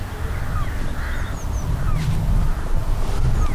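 Birds calling: a scattered series of short, downward-sliding calls over a steady low rumble.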